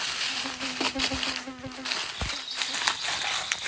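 A flying insect buzzing in a steady hum from about half a second in until just past two seconds, with a few soft knocks.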